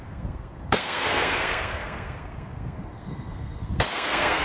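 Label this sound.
rifle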